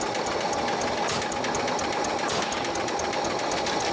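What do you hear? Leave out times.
Tractor engine running with a steady knocking beat.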